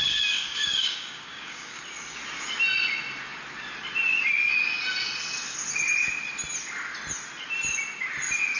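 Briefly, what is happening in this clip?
Several birds chirping and calling over one another, a dense run of short, high-pitched calls and trills.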